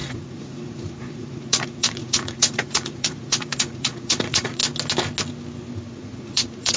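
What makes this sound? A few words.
flint knapping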